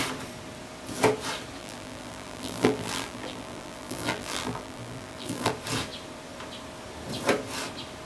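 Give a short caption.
Chef's knife slicing wiener sausages.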